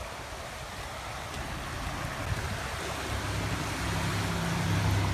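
Floodwater rushing through a concrete drainage channel, a steady hiss that grows slowly louder. From about halfway in, a low steady engine hum from a motor vehicle on the road joins it and builds.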